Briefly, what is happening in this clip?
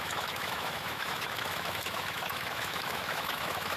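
Dense, continuous splashing and crackling of a huge mass of hybrid magur catfish thrashing packed together at the pond surface, sounding like heavy rain on water.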